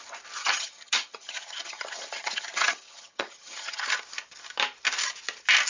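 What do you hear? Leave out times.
Small cardboard box being opened and its contents unpacked by hand.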